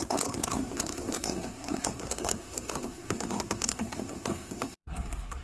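Typing on a computer keyboard: a fast, irregular run of faint key clicks over a low steady hum, cut by a brief dropout about four and a half seconds in.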